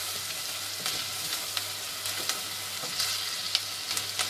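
Onions, garlic and ground spices sizzling in hot oil in a stainless steel pot as a spoon stirs them, with scattered clicks and scrapes of the spoon against the pot.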